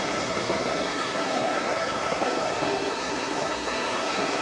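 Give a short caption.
Eurocopter helicopter's turbine and rotor heard from inside the cabin: a loud, steady rush with a steady high turbine whine.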